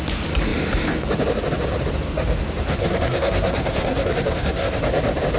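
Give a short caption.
Mechanical pencil scratching on sketchbook paper.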